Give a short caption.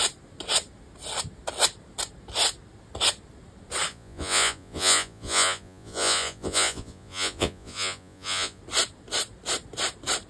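A paintbrush's bristles stroke gold paint onto a styrofoam star.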